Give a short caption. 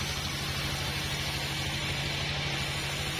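Stationary diesel engine running steadily under a wide hiss of exhaust noise.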